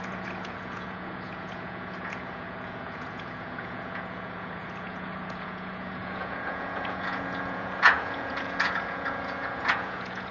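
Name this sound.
footsteps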